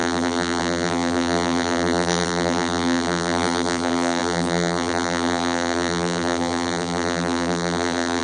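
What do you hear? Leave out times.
A steady mechanical hum with a low droning pitch, like a small motor running.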